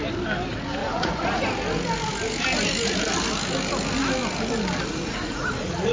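A racing road bicycle rolling past close by: a hiss of tyres on asphalt that grows from about halfway through. Under it, people talk in the background.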